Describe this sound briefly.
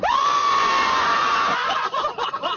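Steady car cabin road noise.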